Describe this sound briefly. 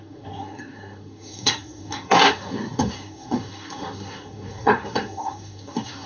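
Irregular sharp knocks and clicks of hands and pencils against a wooden tabletop.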